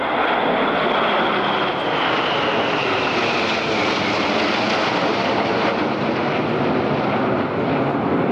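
Red Arrows formation of BAE Hawk T1 jets passing overhead: a loud, steady jet-engine roar. A high whine within it falls in pitch over the first few seconds as the jets go by.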